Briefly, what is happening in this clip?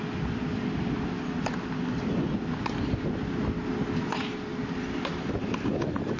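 Tennis balls struck by rackets in a rally on a grass court.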